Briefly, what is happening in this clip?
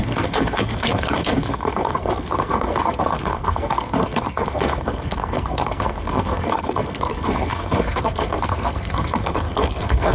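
A ridden horse's hooves clip-clopping on a gravel road shoulder, a continuous run of hoofbeats.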